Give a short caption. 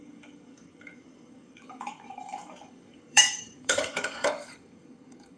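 Scattered clinks and taps of a steel spoon against a stainless steel pot and glass tumblers, a few ringing briefly.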